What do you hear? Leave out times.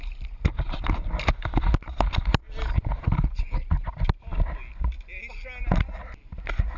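Sea water sloshing and gurgling around a GoPro camera's waterproof housing as it dips in and out of the surface, with many sharp knocks and a low rumble.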